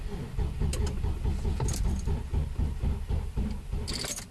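2001 Audi S4's 2.7-litre twin-turbo V6 being cranked by the starter motor: a rhythmic chugging for about three and a half seconds that stops near the end without the engine catching. A first start attempt after months of sitting, on a freshly charged battery and little fuel.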